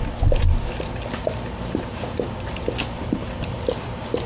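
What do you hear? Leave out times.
Cane Corso mother licking her newborn puppy.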